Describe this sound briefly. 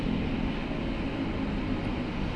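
Vespa Sprint S scooter's single-cylinder engine running at cruising speed, under heavy wind and road rush on the microphone.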